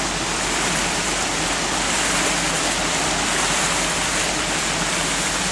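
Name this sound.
ship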